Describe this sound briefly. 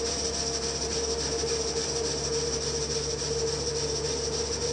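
Custom Huddig 1260c backhoe loader's Cummins diesel engine running under load while a hydraulic rotary sweeper brush on its boom scrubs the road surface, with a steady whine over the noise.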